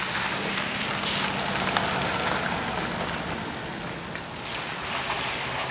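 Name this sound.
car tyres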